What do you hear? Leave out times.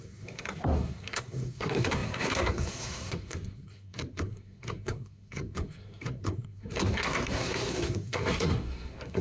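HP Ink Tank 319 inkjet printer running a printhead cleaning cycle.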